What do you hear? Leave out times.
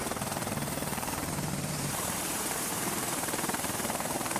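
Boeing AH-64 Apache attack helicopter running steadily in a low hover: the chop and rush of its four-blade main rotor over the even noise of its twin turboshaft engines, with a faint high turbine whine on top.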